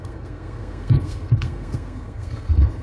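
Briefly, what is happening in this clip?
Angle grinders and loose parts knocked down and shifted on a workbench.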